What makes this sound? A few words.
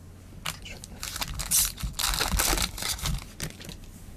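card pack wrapper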